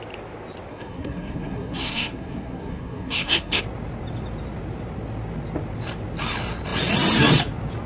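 Cordless drill run in a few short bursts, then drilling straight through the thin plastic wall of a kayak hull, the loudest burst lasting under a second near the end.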